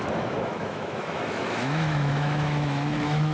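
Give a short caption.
Lada saloon rally car's four-cylinder engine at high revs as the car passes through a bend.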